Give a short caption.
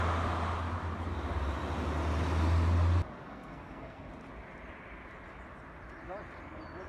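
Fast road traffic.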